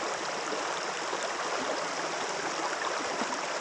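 Shallow creek running over a gravel and cobble bed: a steady rush of water.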